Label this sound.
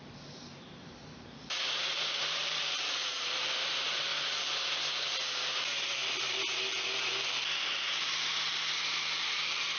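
angle grinder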